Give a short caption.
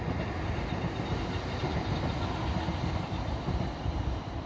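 A passenger multiple unit passing at a distance along the railway, a steady noise of the train running on the track.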